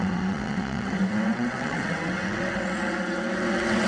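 Two drag-racing cars accelerating hard side by side down the strip. Their engine note dips about a second in, as at a gear change, then climbs again. It grows louder near the end as the cars pass close.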